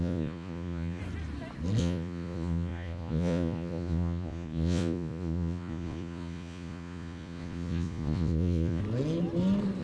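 Naturally aspirated Toyota Supra Mk4 straight-six, breathing through a 3-inch titanium cat-back exhaust, being free-revved while parked. Each blip rises quickly and falls back more slowly, several times over, with quicker blips close together near the end.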